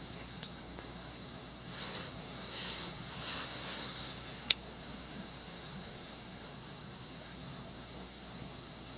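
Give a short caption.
Modern Fan Co Cirrus Hugger ceiling fan's GE stack motor running steadily on medium speed, a faint even hum.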